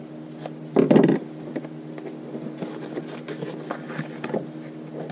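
Scissors snip washi tape and clack down about a second in. Then come light paper rustles and small taps as a journal page is smoothed by hand, over a steady low hum.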